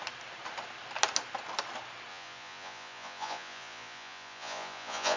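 Clear plastic blister packaging crinkling and clicking as an action figure and its accessories are pulled out of the tray: scattered clicks, with sharper snaps about a second in and again near the end.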